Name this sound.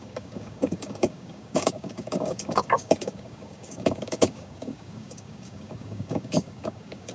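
plastic parts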